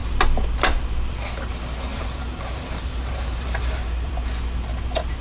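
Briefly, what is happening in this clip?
Small metal clicks and taps of screws, an Allen key and fittings being handled and turned on an aluminum radiator shroud as Allen-head screws are threaded into rubber grommets.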